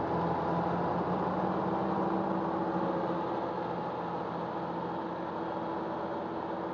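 John Deere 7930 tractor's six-cylinder diesel engine running steadily as the tractor drives over a silage clamp, packing the silage. It grows a little fainter as the tractor moves away.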